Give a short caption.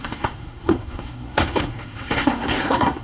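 Makeup items being handled and moved about: a scatter of light clicks and knocks.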